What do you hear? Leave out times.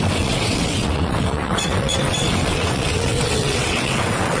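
Motorcycle under way on a street: a steady rush of wind and road noise over the bike's running engine.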